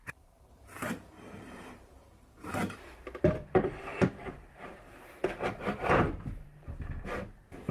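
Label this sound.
pencil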